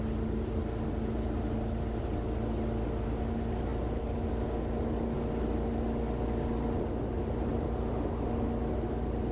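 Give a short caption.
Powerboat engine running at speed, a steady drone over a low rumble and the rush of the wake.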